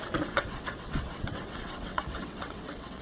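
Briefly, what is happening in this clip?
Scattered light clicks and taps of a thin screwdriver against the removed intake manifold of a BMW 320d diesel.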